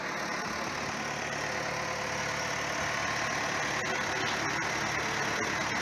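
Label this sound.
telehandler engine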